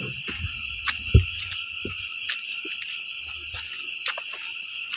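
Crickets chirping in a steady, high-pitched chorus. There are scattered short clicks, and a low thump about one and a half seconds in is the loudest sound.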